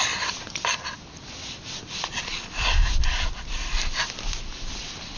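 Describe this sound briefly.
A kitchen knife slicing raw meat on a wooden cutting board.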